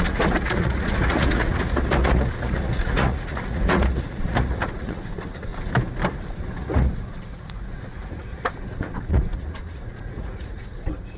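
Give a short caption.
Tornado-force wind and rain battering a car, heard from inside the cabin: a loud, rushing roar with many sharp knocks of debris striking the car.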